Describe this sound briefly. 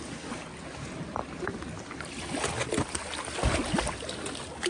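Shallow sea water lapping and sloshing at a rocky shoreline, with light wind on the microphone.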